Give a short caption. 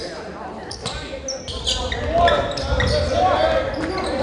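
Live game sound in a gymnasium.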